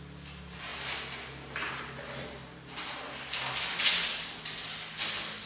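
Bible pages rustling as they are leafed through: a handful of short, soft paper rustles, the loudest about four seconds in, over a faint steady low room hum.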